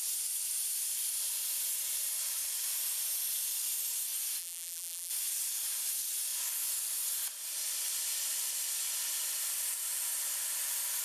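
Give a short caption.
CNC oxy-fuel cutting torch giving a loud, steady hiss of gas and flame.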